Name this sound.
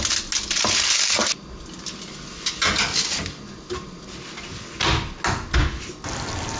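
aluminium foil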